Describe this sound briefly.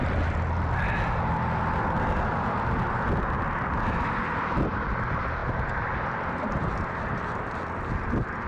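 Road traffic on the bridge: a steady noise of cars and tyres passing, with a heavy low rumble.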